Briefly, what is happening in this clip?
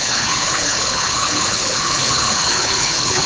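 Steady hiss from a small steel pot of water being heated to the boil on a burner.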